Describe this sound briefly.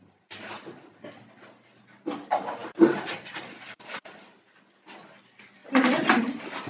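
Marker pen squeaking and rubbing on a whiteboard in short, irregular strokes of handwriting, with brief pauses between words.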